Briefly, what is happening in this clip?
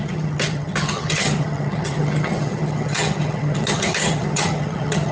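Screwdriver tester working the screws out of a plastic modular switchboard plate.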